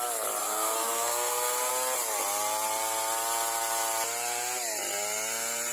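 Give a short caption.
Two-stroke chainsaw cutting through a felled coconut palm trunk, held at high revs.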